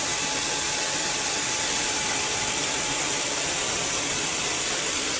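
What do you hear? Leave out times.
Pneumatic grain conveyor running.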